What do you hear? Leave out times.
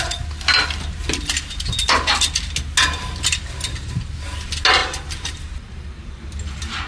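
Metallic clicks and clanks of climbing a steel ladder in safety harnesses: hands and boots on the steel rungs, with harness hardware clicking against the steel, over a steady low rumble.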